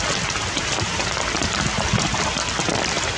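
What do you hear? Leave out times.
Rain falling on wet leaves and rocks: a steady hiss with many separate drops landing at irregular moments.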